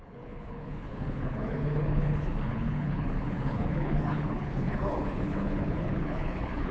Manuel J. Clouthier, Punta Campestre, León, Gto., Mexico - A la entrada del gimnasio Sport City.
At the entrance of the Sport City gym.
I made this recording on april 23rd, 2022, at 2:45 p.m.
I used a Tascam DR-05X with its built-in microphones and a Tascam WS-11 windshield.
Original Recording:
Type: Stereo
Esta grabación la hice el 23 de abril de 2022 a las 14:45 horas.